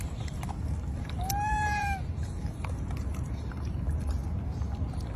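A macaque gives one short coo call about one and a half seconds in, its pitch rising then falling, over a steady low background rumble.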